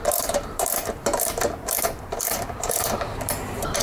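A ratchet wrench clicking in short bursts, about two a second, as a 10 mm bolt is backed out of the headlight cowling bracket.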